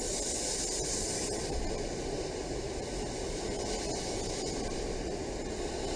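Rough, storm-driven sea surf: a steady rush of waves breaking against a sea wall, with wind noise and a brief hiss of spray about half a second in.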